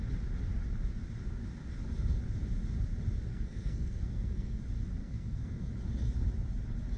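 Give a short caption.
Steady rumble of a pickup truck driving a dirt road, heard from inside the cab: tyres on the packed dirt and the engine running.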